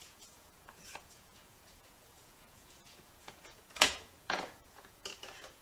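Gloved hands working ground meat in a steel bowl, with a few faint clicks and squelches. About three and a half seconds in comes a sharp knock, then a smaller one half a second later, as a burger press is handled and set down on the cutting board.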